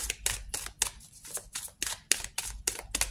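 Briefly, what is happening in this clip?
Oracle card deck being shuffled by hand.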